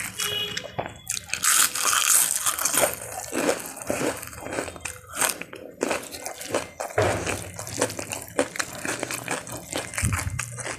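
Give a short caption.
Crisp fried papad crunching as it is crushed and bitten.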